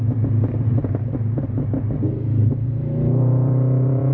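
Scion FR-S flat-four exhaust crackling and popping rapidly over a steady engine drone as the car coasts off throttle, the pops caused by a pop-and-bang tune. About three seconds in the popping stops and the engine pulls up under throttle, its pitch rising steadily.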